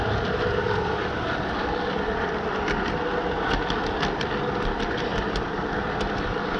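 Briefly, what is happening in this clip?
Large-scale garden model train running steadily along its track, heard from a car riding on the train: continuous rolling noise of the wheels on the rails with a running hum.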